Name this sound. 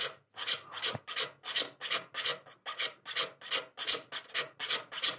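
file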